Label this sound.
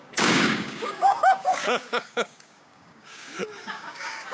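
shotgun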